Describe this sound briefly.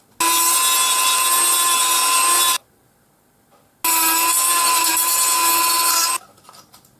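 Handheld rotary tool with a small cutting disc, grinding a white plastic plate.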